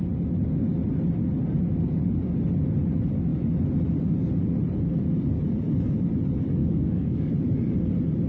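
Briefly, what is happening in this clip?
Airliner cabin noise during the climb after takeoff: a steady low roar of the jet engines and rushing air heard from a passenger seat.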